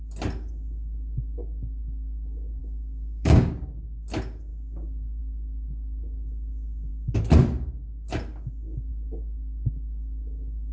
Sound effects > Objects / House appliances
DOORAppl-Samsung Galaxy Smartphone Microwave, Open, Close Nicholas Judy TDC
A microwave door opening and closing.
open, microwave, foley, door, Phone-recording, close